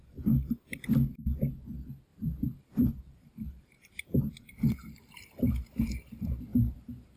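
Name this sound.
fish handling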